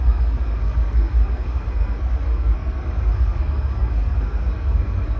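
Steady low rumble of road and wind noise from a car moving in city traffic, heaviest in the deep bass, with no distinct engine note.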